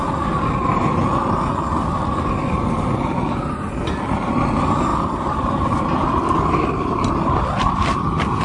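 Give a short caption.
Lincoln Electric Inferno propane roofing torch burning steadily, heating polyethylene film.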